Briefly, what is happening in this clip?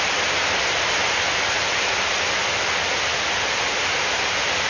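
A steady, even rushing hiss that holds at the same level throughout, with no distinct chewing clicks or other events standing out.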